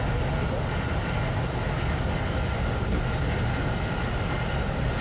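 Steady low rumble of idling vehicles.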